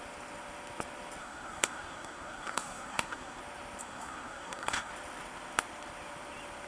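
High-voltage arc drawn from a wire by a flyback transformer driver: a steady hiss with a faint hum, broken by sharp snaps at irregular intervals, about six of them.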